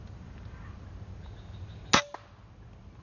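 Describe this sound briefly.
A single air rifle shot.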